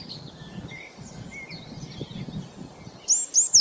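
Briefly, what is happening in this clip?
A pipit singing from a perch.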